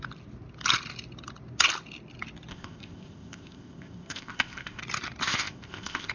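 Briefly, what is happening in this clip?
Handling of toy packaging as the ties holding a Trackmaster toy train are pulled off: scattered clicks and crinkling rustles.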